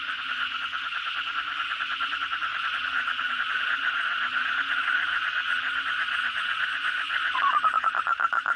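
A chorus of Asian common toads calling after heavy rain: a steady wash of fast, pulsed trills. About three-quarters of the way in, a nearby toad starts its own call, a much louder trill of rapid pulses, throat sac inflated.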